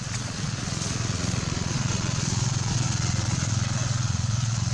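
An engine running steadily, with a low pulsing hum that grows louder in the middle and eases off near the end. A steady high hiss sits above it.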